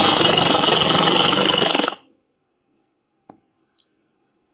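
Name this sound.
tiger growl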